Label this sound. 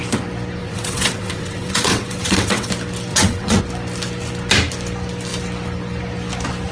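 packing tape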